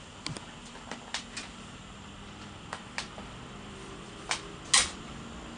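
Handling noise from a handheld camera being moved around a small room: scattered clicks and knocks, the loudest about five seconds in, over a faint steady hum.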